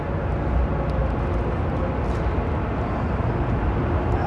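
Steady vehicle noise: a low rumble with an even hiss above it and a faint steady hum.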